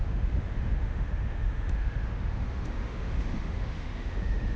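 Wind rumbling on the microphone of a moving bicycle's camera, over steady city traffic noise. A faint high whine runs through the second half.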